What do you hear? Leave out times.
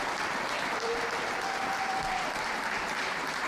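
Audience applauding steadily, a dense patter of many hands clapping at once.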